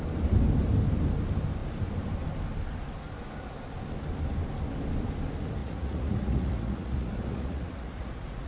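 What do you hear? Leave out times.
Thunder rumbling over steady rain.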